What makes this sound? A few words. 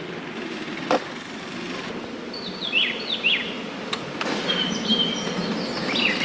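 hammer blows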